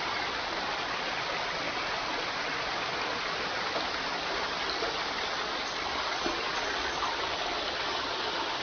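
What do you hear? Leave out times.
Small creek waterfall: water spilling over stepped rock ledges into a shallow pool, a steady, even rush of falling and splashing water.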